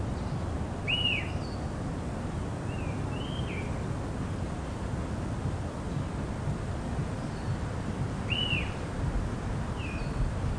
First day of the year. Too hot. Looking for some shadow to record.